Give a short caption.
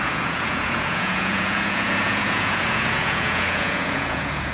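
Hino FM 500 refuse truck's diesel engine running as the truck pulls out and drives past.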